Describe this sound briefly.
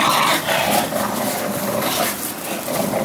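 Two dogs, an English bulldog and a Bouvier des Flandres, growling in play as they tug on a tennis ball, in irregular rough bursts with a few louder peaks.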